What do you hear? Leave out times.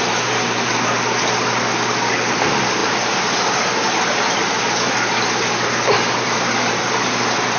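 Steady rushing of aquarium water circulation.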